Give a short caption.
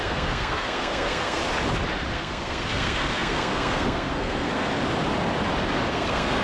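Surf washing and breaking over a rocky reef shelf, a steady dense rush of water, with wind buffeting the microphone.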